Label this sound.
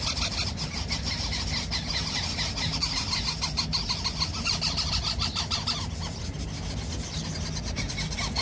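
parakeet chick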